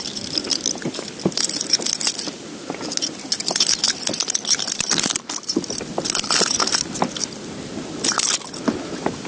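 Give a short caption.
Metal clinking and jangling of a spinner lure, its hooks and a metal fish lip-grip as a deep-hooked pike is unhooked by hand, in irregular bursts of sharp clicks.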